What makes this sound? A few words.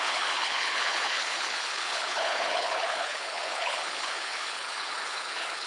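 road traffic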